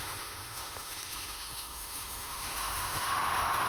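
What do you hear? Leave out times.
Handheld shower head spraying water onto wet leather pants and into a partly filled bathtub.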